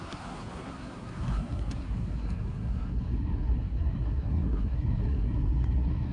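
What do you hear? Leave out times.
Wind rushing over a phone microphone held at the open window of a moving car, with the car's road noise underneath.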